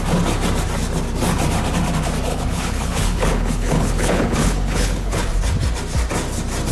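Stiff hand brush scrubbing a wet rubber truck floor mat coated with rubber-mat cleaner, in quick, even back-and-forth strokes.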